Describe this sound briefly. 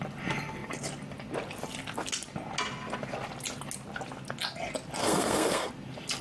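A person eating chewy cold noodles.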